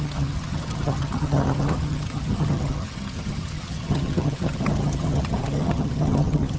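Thunderstorm: steady rain with scattered sharp drop hits, over a low rumble of thunder that swells from about four seconds in.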